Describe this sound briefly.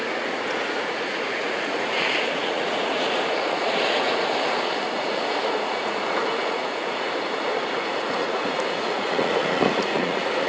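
Container freight train hauled by an EF510 electric locomotive passing.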